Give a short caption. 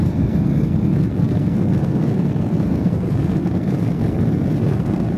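Steady low rumble inside the cabin of an Airbus A330-300 rolling along the ground after landing: engine and airframe noise heard from a seat over the wing.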